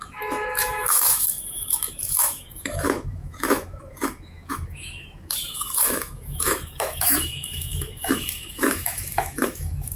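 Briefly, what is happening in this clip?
Close-up chewing and mouth sounds of someone eating baked eggplant casserole, with a fork and knife clicking and scraping on a plate. Many short sharp clicks.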